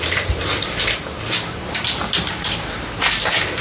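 Small single-dose powder packet crinkling and rustling in the hands as it is worked at to tear it open, with irregular crackles and a denser burst of crinkling a little after three seconds in.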